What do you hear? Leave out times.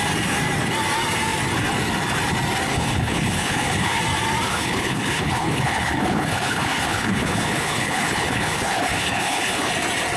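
Electric dirt bike on a trail: the motor's whine slides up and down in pitch with speed over a steady rushing noise.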